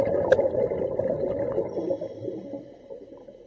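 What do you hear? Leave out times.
A diver breathing through the regulator of a surface-supplied hookah air rig, heard underwater.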